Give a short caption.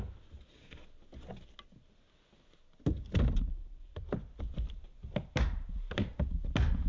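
Firewood being split into kindling: a series of sharp wooden cracks and knocks at irregular intervals, some of them loud.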